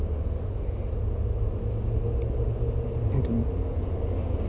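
Steady low rumble with a few faint ticks.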